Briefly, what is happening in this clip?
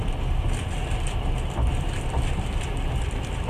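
Passenger train running along the track: a steady low rumble of wheels and carriage, heard from inside the carriage.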